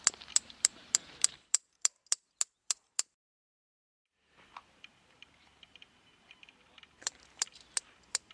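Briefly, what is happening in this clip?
Footsteps on a pebbly, rocky beach.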